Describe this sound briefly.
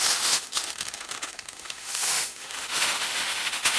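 A sheet of paper crinkling as it is folded and tipped, with a dry powder of icing sugar and ground almonds sliding off it into a stainless steel mixing bowl.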